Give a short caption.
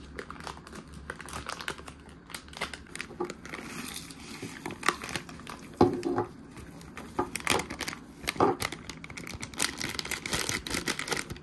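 Plastic sachet of instant miso soup mix being crinkled and torn open, its powdered miso and dried spinach tipped into a bowl; the rustling is dense, with many sharp crackly spikes.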